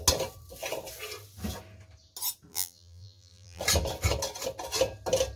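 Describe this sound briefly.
Metal spatula scraping and clanking against a steel wok, stirring dry-roasting enoki mushrooms with no oil, so the strokes come with little sizzle. The strokes are irregular.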